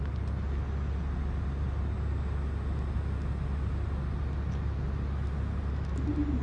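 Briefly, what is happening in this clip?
Steady low hum of background noise.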